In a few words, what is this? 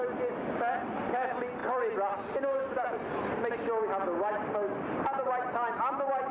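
jet aircraft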